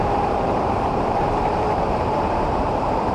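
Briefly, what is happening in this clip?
Steady wind rush over the onboard camera's microphone on the S800 model aircraft in flight, mixed with the hum of its electric motor and propeller.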